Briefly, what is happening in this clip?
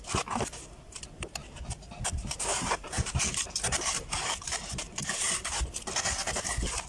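A pen scratching across corrugated cardboard in long, fast strokes as shapes are traced and lines ruled.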